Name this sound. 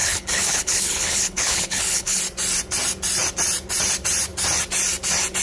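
aerosol spray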